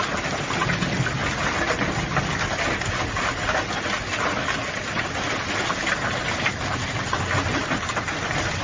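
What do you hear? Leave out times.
Heavy hail pelting parked cars and the ground: a dense, steady clatter of many small ice impacts.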